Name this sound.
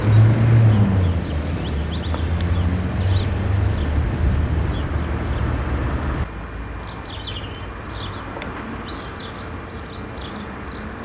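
car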